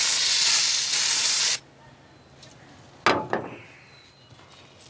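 Aerosol can of carburetor intake cleaner spraying in a loud, steady hiss that cuts off suddenly a little under two seconds in. About three seconds in, a single short, sharp sound.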